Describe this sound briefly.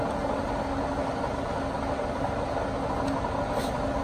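Bridgeport Romi Tormax engine lathe running steadily, its headstock gearing humming while the lead screw drives the carriage along the bed towards the chuck.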